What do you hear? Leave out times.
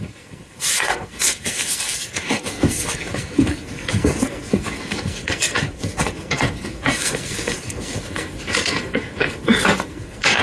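Light clicks and clatter of dishes and food being handled at a table.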